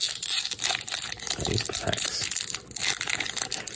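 Foil wrapper of a Pokémon booster pack being torn open by hand: irregular crinkling and ripping of the thick, tightly sealed foil, busiest in the first second.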